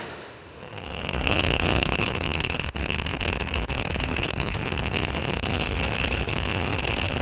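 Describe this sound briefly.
Falcon 9 rocket's nine Merlin engines at liftoff.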